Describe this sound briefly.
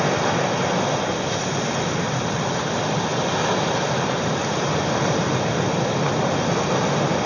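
Pacific Ocean surf breaking and washing over shoreline rocks: a steady roar of rushing water that swells and eases slowly as the waves come in.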